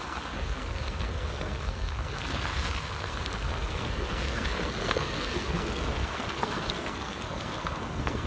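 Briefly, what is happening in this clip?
Steady water noise, an even rushing and sloshing with no distinct events.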